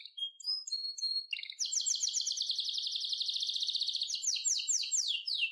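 A canary singing: a few short whistled notes, then a long, very fast trill from about one and a half seconds in, which breaks near the end into a run of quick falling sweeps.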